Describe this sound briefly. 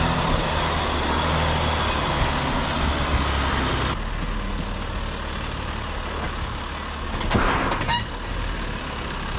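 Off-road Jeep on large mud tyres crawling at low speed along a muddy trail, its engine running steadily under light throttle with tyre and mud noise.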